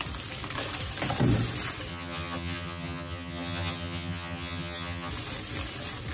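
Egg fried rice sizzling in a wok over a gas flame as the pan is tossed, with the rice scraping and rustling against the pan and small clicks throughout. A single louder knock about a second in.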